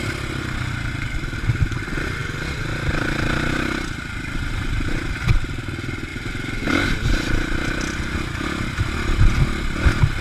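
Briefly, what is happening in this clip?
Dirt bike engine heard from onboard the bike while riding a rough trail, rising and falling with the throttle, with rattles and knocks from the bike over bumps.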